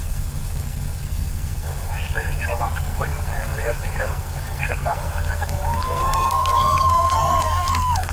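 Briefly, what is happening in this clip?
Muffled, indistinct voices in the background over a steady low hum.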